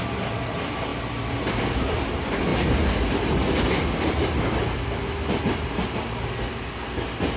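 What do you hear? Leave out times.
Hankyu 6000-series electric train running, heard from inside the car by the doors: a steady low rumble of wheels on rail with scattered clicks from rail joints.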